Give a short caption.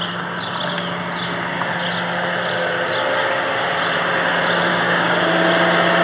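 A car drives up, its engine and tyre noise growing steadily louder.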